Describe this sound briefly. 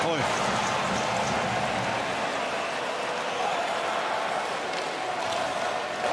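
Ice hockey arena crowd noise: a steady din from the stands that eases slightly.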